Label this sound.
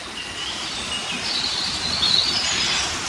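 bird ambience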